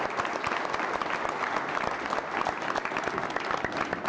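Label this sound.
applause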